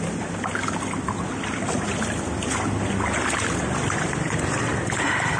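Footsteps wading and splashing through shallow stream water, with a louder splash about four and a half seconds in.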